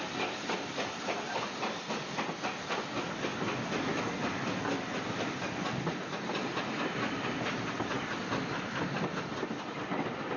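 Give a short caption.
Steam locomotive pulling away with a train: a loud hiss of steam.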